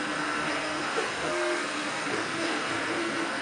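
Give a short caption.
Pro Avatar III dual-extrusion 3D printer running mid-print: its print-head cooling fans give a steady whir, while the stepper motors add short, shifting whining tones as the head moves.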